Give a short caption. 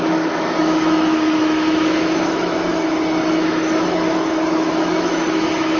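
Bissell 3510 bagged upright vacuum cleaner with its 9-amp motor running on carpet, a steady motor whine with the brush roller spinning. The brush roller bearings are freshly greased, so there is no scraping.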